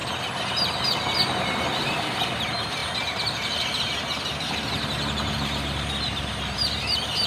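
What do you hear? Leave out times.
Dense, unbroken chorus of chattering, whistling calls from a large flock of tordos (blackbirds) gathering in a tree to roost for the night.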